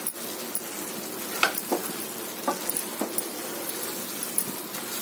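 Kalakand milk mixture sizzling and bubbling in a nonstick pan as a wooden spatula stirs it, with a few light clicks. The last of its water is cooking off.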